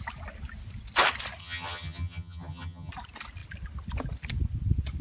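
Shallow muddy water splashing and sloshing, with one louder splash about a second in, over a low rumble that grows louder near the end.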